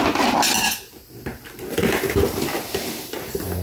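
Rigid plastic toy packaging being handled and picked at to open it: a few irregular clicks and knocks of hard plastic, with rustling between them.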